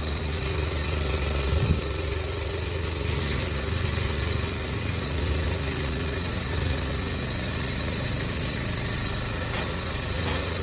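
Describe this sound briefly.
Small twin-cylinder Stirling engine with glass cylinders running on the heat of its alcohol wick burners, its pistons, linkage and flywheel making a steady rapid mechanical clatter.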